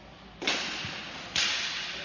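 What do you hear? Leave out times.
Three sharp cracks of ball hockey play, from hard stick and ball hits.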